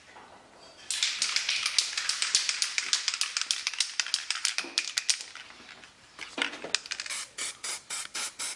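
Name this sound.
aerosol spray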